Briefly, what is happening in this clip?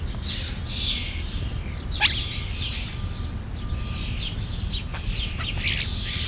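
Young European starlings calling with many short chirps in quick succession.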